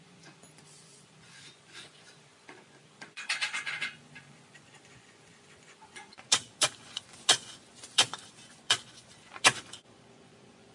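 Loose metal hardware rattling briefly, then six sharp metallic clanks about two-thirds of a second apart, from tools and bolts being worked on the steel sawmill track during assembly.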